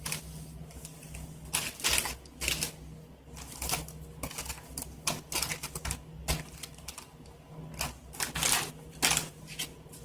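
Foil and plastic ration packets crinkling and tapping as they are handled and rummaged through: many irregular short rustles and clicks.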